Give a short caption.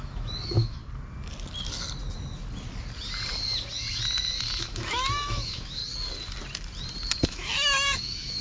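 Tortoiseshell stray cat meowing now and then while being petted: short meows that rise and fall in pitch, about seven of them.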